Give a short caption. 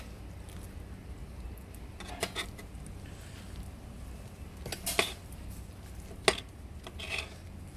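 Kitchen knife cutting boiled octopus tentacles on a slate board: a handful of short, sharp scrapes and knocks as the blade slices through and meets the stone.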